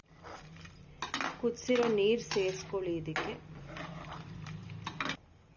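Water pours briefly into a pressure cooker at the start, then a steel perforated ladle clinks, knocks and scrapes against the aluminium pot as the rice and vegetables are stirred, a string of sharp metal-on-metal strikes that stops about five seconds in.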